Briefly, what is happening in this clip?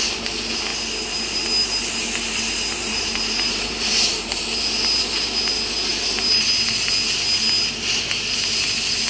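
1500 W fiber laser cutting machine running as its cutting head cuts a gold titanium-plated stainless steel sheet: a steady hiss with a thin high whine and a low hum, broken by a few brief sharp cracks.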